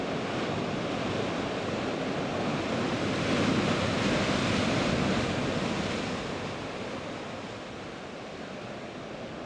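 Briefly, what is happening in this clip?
Sea waves breaking and washing against a rocky shore, with wind on the microphone.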